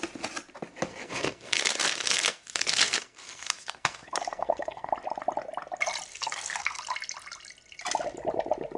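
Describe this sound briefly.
Unpacking rustles and handling clicks.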